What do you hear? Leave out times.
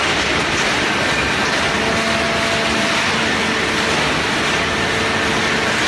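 Automatic horizontal hydraulic cardboard baler running.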